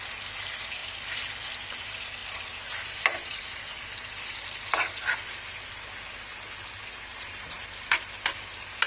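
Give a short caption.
Chicken sizzling as it fries in a sac pan: a steady hiss broken by scattered sharp clicks and knocks as it is stirred.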